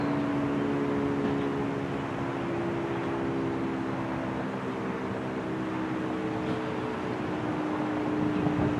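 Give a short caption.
Federal Signal Thunderbeam RSH-10 outdoor warning siren sounding its steady alert tone for the weekly test. It holds a low tone that wavers slightly in pitch and loudness over a windy hiss.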